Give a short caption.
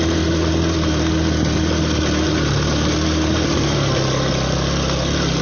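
Motorcycle engine running steadily while riding a rough dirt track, its pitch shifting a little as the throttle changes, over a continuous hiss.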